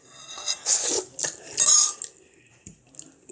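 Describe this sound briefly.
A metal spoon scraping and clinking against a ceramic bowl as sauce-coated instant noodles are stirred and scooped, in short bursts.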